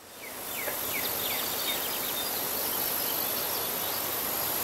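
Rural outdoor ambience fading in over the first second: a steady high insect trill with many short, falling bird chirps.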